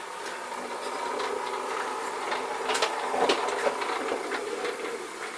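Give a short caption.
O gauge model locomotive running along the track, its small electric motor and gears whirring steadily.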